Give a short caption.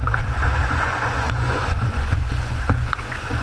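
Big whitewater rapid roaring around a rowed boat, with frequent sharp slaps of waves against the hull.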